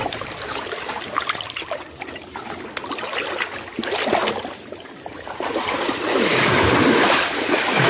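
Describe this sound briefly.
Water splashing and trickling in shallow water, irregular, with scattered sharp knocks and splashes.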